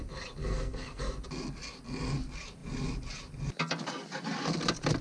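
Hand filing strokes on a workpiece clamped in a bench vise, a rhythmic rasping about twice a second.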